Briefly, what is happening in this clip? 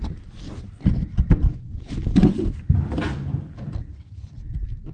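Irregular knocks, clatter and rustling of hand tools and hands working on the pipework under a basin.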